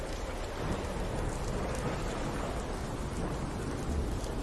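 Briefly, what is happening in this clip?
Thunderstorm: steady rain with a deep, continuous rumble of thunder, no sharp cracks.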